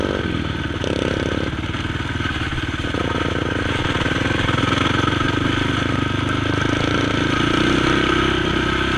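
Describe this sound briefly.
Honda TRX450 sport quad's single-cylinder four-stroke engine running under load on a trail ride, its pitch rising and falling with throttle and gear changes. A few sharp clicks and knocks come through along the way.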